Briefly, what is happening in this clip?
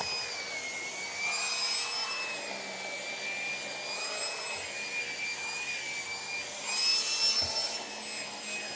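Numatic Henry Petcare canister vacuum running with its air-driven turbo stair tool.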